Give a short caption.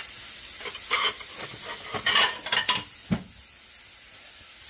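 Thin meat slices sizzling steadily on a ridged cast-iron grill pan.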